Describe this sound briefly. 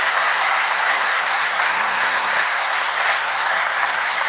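Audience applauding.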